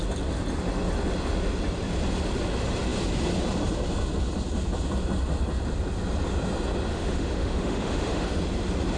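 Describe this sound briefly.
Freight train's open-top hopper cars rolling past at close range: a loud, steady rumble of steel wheels on the rails.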